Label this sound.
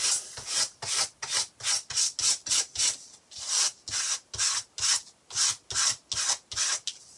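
glue stick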